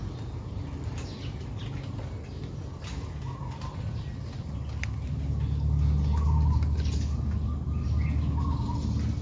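Outdoor ambience: a low rumble of wind or handling noise on the microphone, louder past the middle, with a steady high-pitched whine and a few short bird chirps. It breaks off abruptly near the end.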